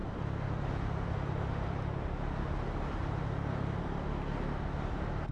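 Triumph Speed 400's single-cylinder engine running at a steady cruise, with steady wind and road noise rushing over the microphone.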